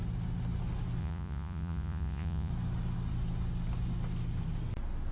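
Petrol station fuel dispenser pumping petrol into a motorcycle's fuel tank: a steady low hum that cuts off abruptly about four and a half seconds in as the pump stops.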